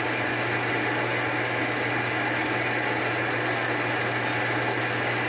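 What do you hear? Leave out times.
Steady low hum of a running electric shop machine, with an even mechanical whir above it that does not change.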